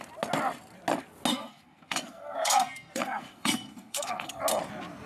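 Swords striking wooden round shields and one another in a sparring bout: about a dozen sharp, irregular blows, some with a brief metallic ring.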